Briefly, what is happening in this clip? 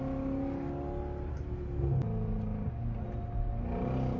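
BMW M3's S65 V8 with a Dinan exhaust accelerating.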